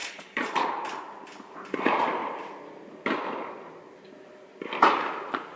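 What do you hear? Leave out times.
Tennis balls struck by rackets and bouncing on the court.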